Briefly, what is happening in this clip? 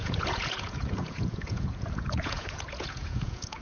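Kayak paddle strokes dipping and splashing in lake water, with drips and small knocks against the hull.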